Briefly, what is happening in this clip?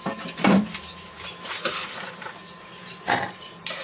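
Scattered clicks and knocks of kitchen handling around a stainless steel pot.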